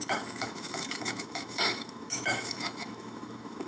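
Steel knife and fork cutting a lamb chop on a plate: the blade sawing and the metal clicking and scraping against the plate several times, sharpest a little under two seconds in and again about half a second later, then quieter.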